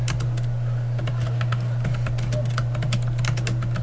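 Typing on a computer keyboard: a run of quick, irregular key clicks over a steady low hum.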